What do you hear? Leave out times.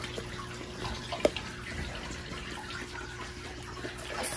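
Newborn goat kid sucking milk from a bottle.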